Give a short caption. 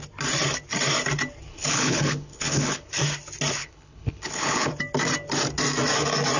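A spatula scraping built-up frost and ice off the inside of a freezer in quick repeated strokes, with a few short pauses.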